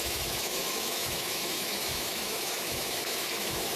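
Tofu slices with lemongrass and chili frying in shallow oil in a wok, a steady sizzle as the golden pieces finish cooking, with a faint steady hum underneath.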